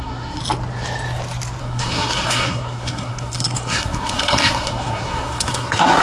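Light clicks and handling noise, then about six seconds in a corded reciprocating saw (a Porter-Cable Tiger Saw with a Diablo metal-demolition blade) starts abruptly and runs steadily, cutting into the steel shell of a water heater tank.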